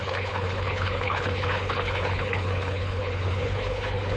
Sound effects > Vehicles
electric vehicle driving by
car, electricvehicle, ev